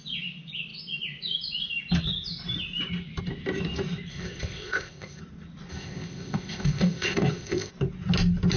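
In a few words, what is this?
songbird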